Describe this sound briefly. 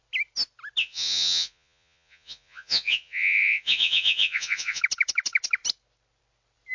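Common nightingale singing.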